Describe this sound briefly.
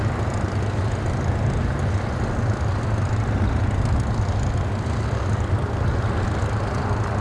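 Pilatus PC-9/A turboprop aerobatic aircraft flying overhead.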